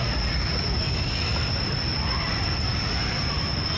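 Outdoor city-park ambience: a steady low rumble of traffic with faint distant voices, and a constant high-pitched whine.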